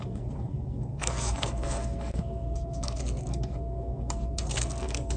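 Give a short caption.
Paper sandwich wrapper crinkling and tearing as it is handled and peeled back.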